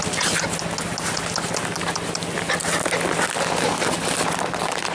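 A young black dog's paws and claws scrabbling and scuffing on gritty stone ground as it jumps up and paws at a leg: short sharp clicks, several a second.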